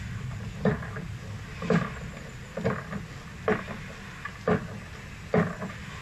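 Hand-pumped knapsack sprayer being worked while spraying fruit trees: a short, faint knock from the pump lever about once a second, seven strokes in all.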